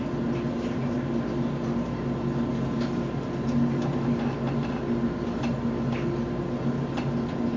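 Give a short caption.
Steady low hum of room tone with a faint steady high tone, unchanging throughout, with a few faint clicks.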